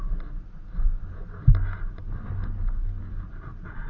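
Wind buffeting the microphone in a low, uneven rumble during an electric unicycle ride, with scattered light clicks and one sharp knock a little under two seconds in.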